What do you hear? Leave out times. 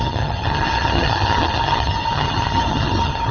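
EMD diesel locomotives and a freight train of loaded rock cars rolling slowly past, with a steady engine and rail rumble.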